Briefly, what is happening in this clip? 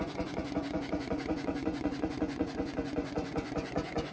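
40 hp hot bulb engine running with a fast, even beat, governed up to its rated 325 rpm. A wooden plank is pressed against its belt pulley as a brake to load it, and the engine holds its steady beat under that load.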